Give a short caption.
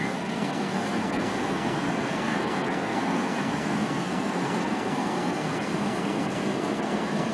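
Long rake of covered freight wagons rolling through at speed behind a Class 66 diesel locomotive: a loud, steady rumble and clatter of steel wheels on the rails.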